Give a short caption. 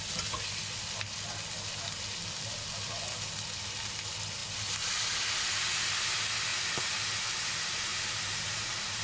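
Meat and aromatics sizzling in a hot stainless steel frying pan while being stir-fried with chopsticks.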